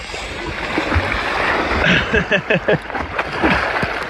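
Water splashing and sloshing right at the microphone as a zipline rider drops into the water nearby and spray flies over the camera. The splashes are loudest about two to three seconds in.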